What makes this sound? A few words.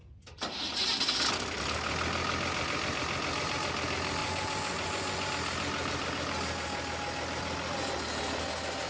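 tractor engine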